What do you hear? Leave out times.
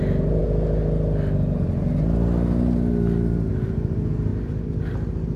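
Exhaust note of a Kawasaki Ninja 1000's inline-four engine, running steadily.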